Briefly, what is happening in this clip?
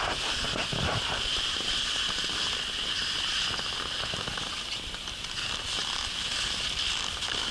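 Skis sliding slowly over packed snow behind a walking husky.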